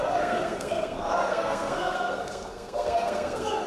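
Indistinct voices calling out, echoing in a large hall, with a couple of dull thuds as the boxers trade and clinch.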